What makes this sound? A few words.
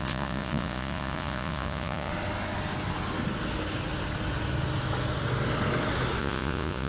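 dump truck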